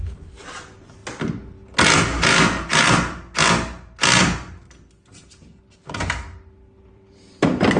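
DeWalt cordless drill driving a 3-inch self-tapping screw through a 2x4 into a steel stud, in repeated short bursts: a few light ones, then about five loud ones in quick succession in the middle, and a couple more near the end.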